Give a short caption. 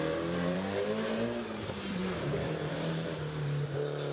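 Cars accelerating past one after another, engines revving up through the gears.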